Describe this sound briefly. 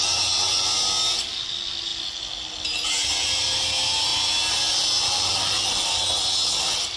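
A few scattered knocks.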